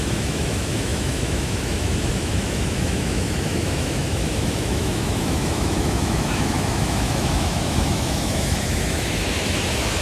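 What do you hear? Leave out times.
Water rushing out of a concrete dam sluice as churning white water, a steady, even rush.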